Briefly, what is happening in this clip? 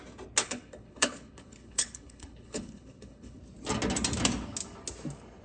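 Hands working at the underside of a Jeep Wrangler JL's fender make irregular sharp clicks and knocks of parts and fasteners.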